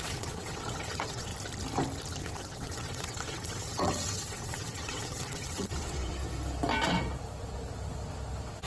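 Lamb curry sizzling and simmering in a metal pot while a silicone spatula stirs it, with sharp knocks of the spatula against the pot about one and a half and three and a half seconds in. About six and a half seconds in, a short clatter as the lid is set on the pot.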